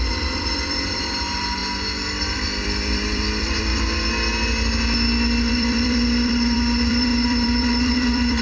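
Race car engine heard from inside the cockpit, pulling under full throttle in fourth gear, its pitch rising steadily as the revs climb from about 5,500 to over 7,000 rpm.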